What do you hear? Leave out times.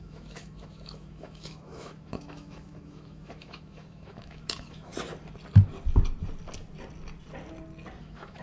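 Close-miked eating sounds of biryani eaten by hand: chewing and biting with wet mouth clicks and smacks.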